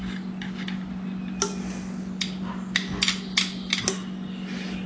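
Sharp metallic clicks and clinks of hand tools and small engine parts being handled on the workbench, about eight in irregular succession over a couple of seconds, over a steady low hum.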